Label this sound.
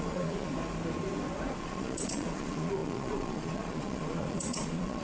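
clicks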